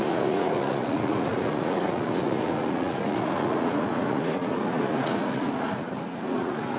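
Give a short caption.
A pack of IMCA Stock Cars' V8 engines racing around the track, several engine notes overlapping and rising and falling as the cars pass.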